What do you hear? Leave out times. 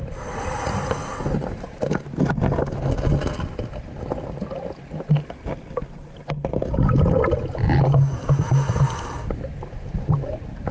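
A diver's breathing heard underwater.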